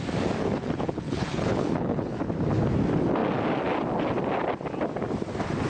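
Loud, steady wind buffeting the microphone over the rush of sea water along a moving boat.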